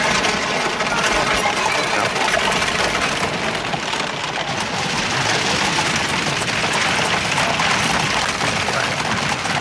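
Busy street crowd noise: a steady jumble of distant voices with a constant clatter of small knocks and rattles.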